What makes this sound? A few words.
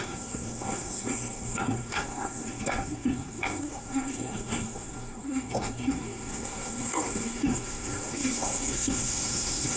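frying pan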